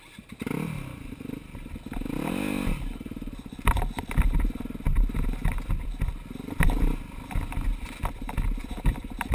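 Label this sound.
dirt bike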